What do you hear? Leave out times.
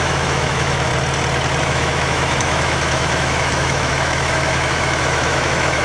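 A fire truck's engine running at a steady speed, driving its water pump, with a steady hiss over it.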